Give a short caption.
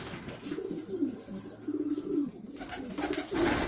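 Domestic pigeons cooing in a loft.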